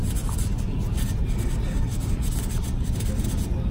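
A series of short, faint scratching strokes of a scalpel blade paring away the thick callused skin of a corn on the little toe, over a low steady rumble.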